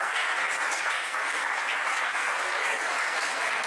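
Audience applauding: dense, steady clapping from a small crowd.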